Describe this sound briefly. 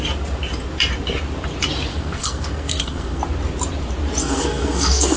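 Close-miked eating sounds: a person chewing seafood noodles and kimchi, with soft wet mouth clicks scattered throughout.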